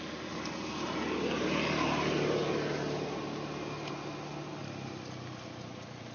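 A motor vehicle passing by with a steady engine hum, growing louder, then fading away over a few seconds.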